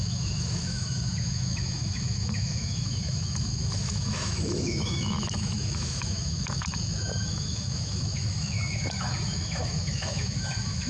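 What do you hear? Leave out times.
Steady high-pitched insect chorus holding two continuous tones. It is dotted with short chirps and a few sharp clicks.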